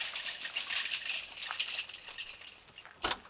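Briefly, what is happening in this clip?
Small wagon wheels crunching and rattling over gravel.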